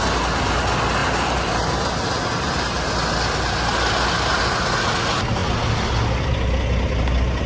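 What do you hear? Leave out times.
A heavy truck or tractor engine running steadily.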